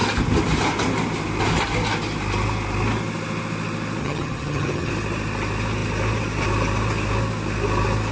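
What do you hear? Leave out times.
Steady engine drone with a low hum, like a tractor idling.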